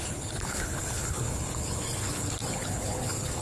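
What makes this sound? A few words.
insects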